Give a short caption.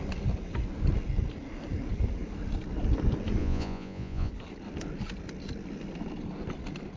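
Mountain bike being ridden over singletrack: irregular rattling, clicking and knocking from the bike, with steady tyre-on-dirt rumble.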